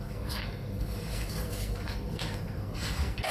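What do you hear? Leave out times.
Kitchen handling sounds.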